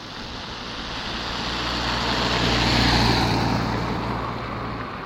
Sound effects > Vehicles
tampere car15
automobile, vehicle